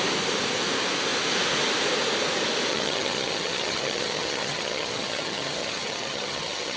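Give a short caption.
Ocean surf washing onto a rocky beach: a steady rush of breaking waves that swells and eases slowly.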